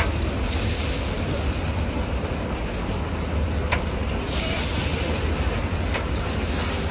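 Eggs frying on a hot flat-top griddle, a steady sizzle over a low rumble, with a few short sharp clicks.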